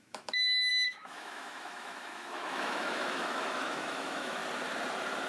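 Eufy RoboVac 30C robot vacuum powering on: a click from its power button, a single high beep of about half a second, then its suction fan and brushes start up and run steadily, louder from about two and a half seconds in. It is running smoothly with no clicking or ratcheting, the side brush motor gears having just been replaced.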